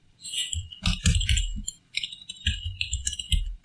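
Computer keyboard typing: an irregular run of key clicks, with a few louder strokes about a second in and again near the end.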